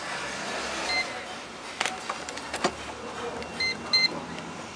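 A multimeter's continuity buzzer gives short beeps: once about a second in, then twice in quick succession near the end. Sharp clicks come from the test probes tapping solder joints on the circuit board. The beeps signal continuity between the probed points during a check for a short circuit.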